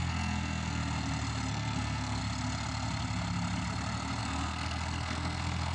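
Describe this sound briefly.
Tractor diesel engines running steadily as a New Holland tractor and a Hindustan tractor pull a trailer heavily loaded with sugarcane across a soft field.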